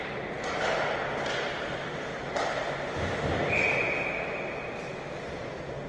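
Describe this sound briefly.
Ice hockey game in an arena.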